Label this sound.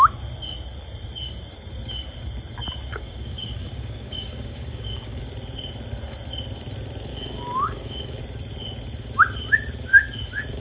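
crickets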